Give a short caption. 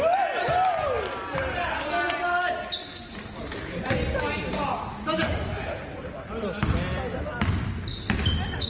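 A basketball bouncing repeatedly on a wooden gym floor, with players' shouts and calls echoing around a large gymnasium.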